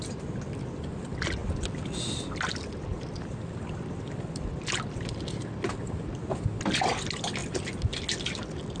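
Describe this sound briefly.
Water dripping and splashing in small, irregular splashes as a wet handline is worked hand over hand over the side of a wooden boat, with a steady low wash of water underneath.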